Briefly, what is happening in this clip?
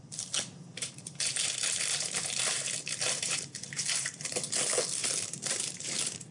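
Plastic trading-card pack wrapper crinkling and crackling as it is handled and opened.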